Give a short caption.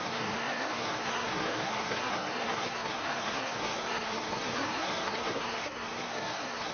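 Heavy rain pouring down in a steady, unbroken hiss.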